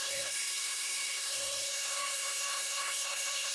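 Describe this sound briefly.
Handheld cordless rotary tool running a small burr bit against wood as it carves texture: a steady motor whine over a gritty grinding hiss.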